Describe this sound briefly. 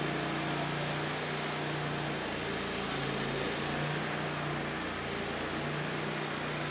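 Wood-Mizer portable band sawmill running steadily, its band blade cutting a full-width board through a log. The blade is past the bark and meets more resistance in this full-width cut.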